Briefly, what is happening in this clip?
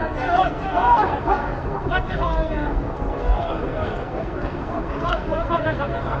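Several overlapping, distant voices: players and sideline calling out and shouting, with general crowd chatter at an American football field.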